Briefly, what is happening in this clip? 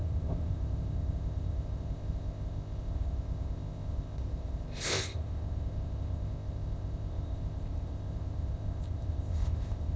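Steady low rumble of a moving car heard from inside the cabin.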